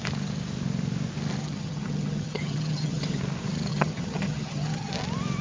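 Korat cat purring steadily, a fast rumbling purr with a few small clicks over it. From about four and a half seconds in, a kitten gives thin, high mews that rise and fall.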